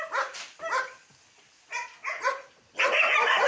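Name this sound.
dog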